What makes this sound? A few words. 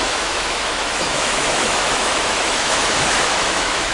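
ocean waves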